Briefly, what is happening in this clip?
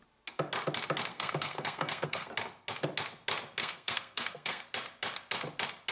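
Cordless drill/driver running on a screw in two short bursts.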